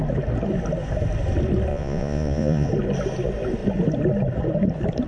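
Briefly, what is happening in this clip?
Underwater sound picked up by a camera in a pool: a dense, muffled low rumble and gurgling of water and scuba divers' exhaled bubbles.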